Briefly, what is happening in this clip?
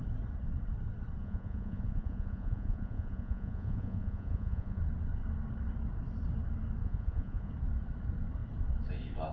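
Electric commuter train running along the line, heard from inside the front car: a steady low rumble of wheels on rails.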